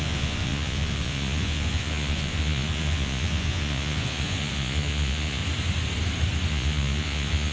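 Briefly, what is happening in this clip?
Air horn of an approaching Norfolk Southern diesel locomotive, several notes sounding together as a chord.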